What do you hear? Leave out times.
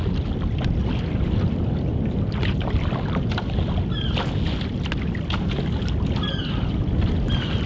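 Wind buffeting the microphone while small, close-set wind waves slap against the hull of a wooden canoe being paddled across choppy water.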